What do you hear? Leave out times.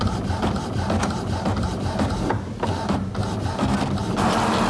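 Epson ET-3760 EcoTank inkjet printer printing a nozzle check page: steady mechanical whirring with repeated clicks as the print head works and the sheet feeds out.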